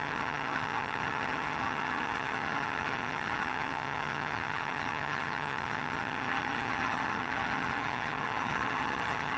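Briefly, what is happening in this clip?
Engine of a mobile boat hoist (travel lift) running steadily as it carries a fishing boat slowly down the slipway to the water.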